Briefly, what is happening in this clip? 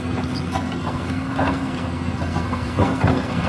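Excavator diesel engine running steadily under a dense run of heavy knocks and clanks as it digs.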